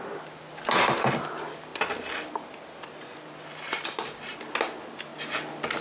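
Plastic Crud RoadRacer Mk3 mudguard parts being handled as the duckbill extension is pressed onto the front mudguard. A short louder clatter comes about a second in, then a string of small clicks and taps.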